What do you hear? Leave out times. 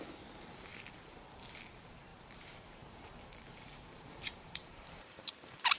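Scattered clicks and knocks of hand tools and small metal parts being handled at a workbench vise while a battery cable and its brass clamp are worked on.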